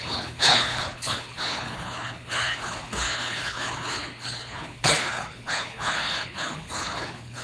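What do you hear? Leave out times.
Soft, irregular scuffs and shuffles of socked feet on hardwood and tile floors, mixed with breathy rustling close to the phone, over a faint steady low hum.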